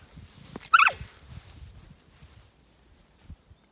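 An alpaca hums once, about a second in: a short, high, wavering call that slides down in pitch.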